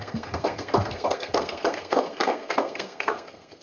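A small audience applauding, a quick irregular patter of separate hand claps that thins out and fades away near the end.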